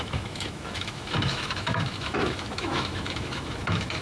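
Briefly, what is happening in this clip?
Sheet steel being worked by hand through a bead roller's rollers to form an offset step: scattered clicks, scrapes and light metallic rattles, irregular rather than rhythmic.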